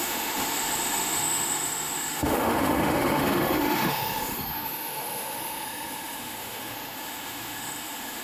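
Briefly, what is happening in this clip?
Small single-combustion-can turbine jet engine running, its high whine gliding up and down in pitch.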